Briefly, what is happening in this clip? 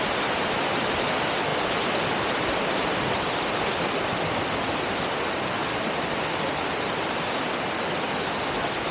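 Water of a rocky river rushing and splashing down small cascades close by, a steady, even rush with no let-up.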